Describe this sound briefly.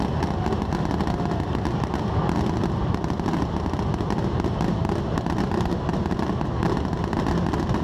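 Aerial fireworks going off in a dense, rapid barrage: shell bursts and crackle follow one another with no pause, at a steady, loud level throughout.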